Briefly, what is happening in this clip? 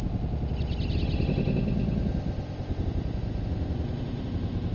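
Backyard sound slowed down along with 120 fps slow-motion footage, so it plays as a deep, continuous rumble.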